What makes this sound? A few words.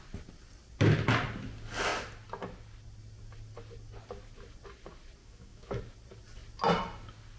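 engine cover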